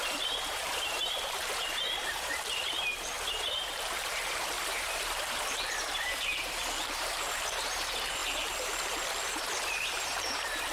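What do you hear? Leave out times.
Steady sound of flowing water, like a running stream, with faint short chirps now and then.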